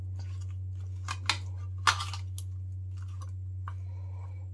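Metal spoon stirring oil-coated raw mango slices, onion and green chillies in a stainless-steel bowl: a few scattered light clicks and scrapes of spoon on steel, over a steady low hum.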